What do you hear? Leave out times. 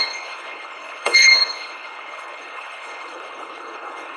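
Bread machine's control panel beeping as its buttons are pressed: one longer beep.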